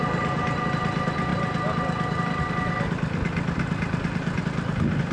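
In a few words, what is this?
crossing bell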